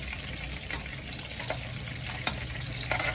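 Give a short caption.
Turkey meatballs sizzling in hot oil in a skillet, a steady frying crackle.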